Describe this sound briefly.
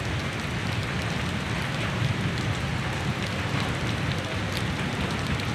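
Heavy rain falling on a flooded street, a steady hiss of rain hitting standing water with scattered small drop splashes.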